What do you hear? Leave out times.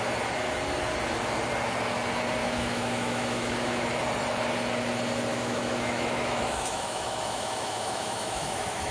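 Hart Pro bagless upright vacuum running on carpet: a steady motor and airflow noise with a low hum.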